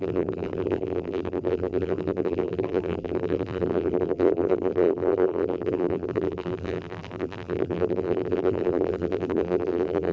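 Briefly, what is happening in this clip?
Passenger train running on the rails.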